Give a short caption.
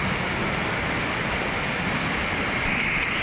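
Steady loud rush of water, like a waterfall.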